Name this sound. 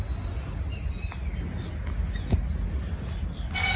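vehicle horn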